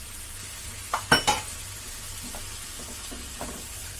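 Potato, pea and pea-pod sabzi frying in masala in a kadhai on medium-to-low heat, sizzling steadily as a spatula stirs it. A sharp knock of the spatula against the pan comes about one and a half seconds in.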